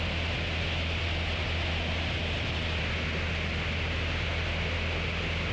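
Steady rush of wind over a camera mounted on a light aircraft's wing in flight, with the low, even drone of its propeller engine underneath.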